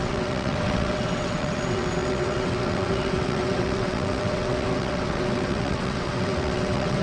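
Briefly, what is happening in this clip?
EF81 electric locomotive hauling a container freight train, pulling slowly into the station.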